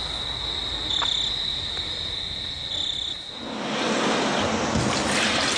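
Crickets trilling steadily until about three and a half seconds in, when they cut off and give way to a rising hiss of salt and then water being poured into a basin.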